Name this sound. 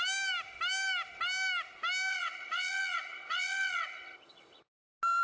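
peacock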